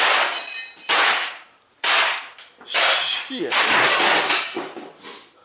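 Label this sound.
hammer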